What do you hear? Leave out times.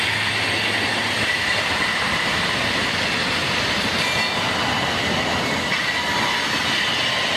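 Long freight train rolling slowly past, steel wheels squealing steadily against the rails, with a little clickety-clack.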